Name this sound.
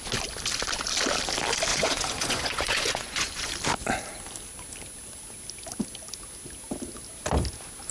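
fish splashing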